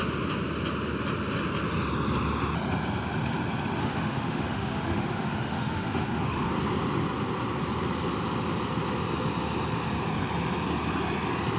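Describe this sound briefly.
Combine harvester running, a loud steady drone of its engine and threshing machinery, its tone shifting a few times.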